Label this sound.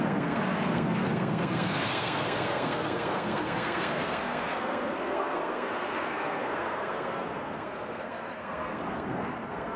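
jet aircraft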